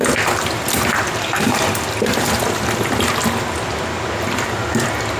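Gloved hands squeezing and turning spiced raw chicken pieces in a plastic bowl: irregular wet squishes and slaps, the loudest just after the start.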